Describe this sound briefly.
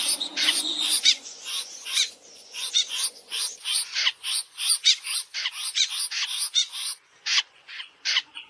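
Snipe calls from a bird-lure recording.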